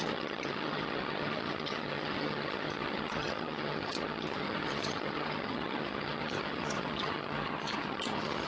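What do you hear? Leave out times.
Eating by hand, close to a clip-on microphone: fingers squishing rice and chicken curry together on a plate, chewing and mouth smacks, heard as scattered small clicks over a steady hiss.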